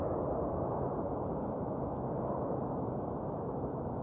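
Twin-engine jet airliner climbing away after takeoff: a steady low roar from its engines, slowly fading.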